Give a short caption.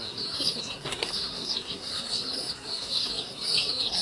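A brood of domestic baby chicks peeping nonstop, many high short chirps overlapping each other.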